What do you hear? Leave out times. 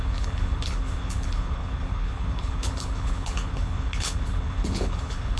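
Foil trading-card pack being handled and torn open: scattered crinkles and sharp clicks over a steady low hum.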